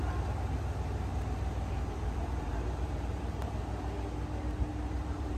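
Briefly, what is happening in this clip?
Diesel engine of an ET122 railcar running as the train pulls slowly away along a platform: a steady low rumble with a faint hum over it.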